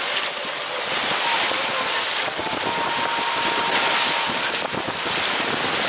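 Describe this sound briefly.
Boat under way at sea: a steady wash of water rushing past the hull, with wind buffeting the microphone.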